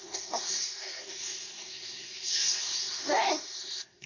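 Drumstick and potato pieces frying in spice paste, sizzling in a hot iron wok as a steel spatula stirs them; the hiss swells over the last second and a half. Short voice-like sounds break in about half a second in and again near the end.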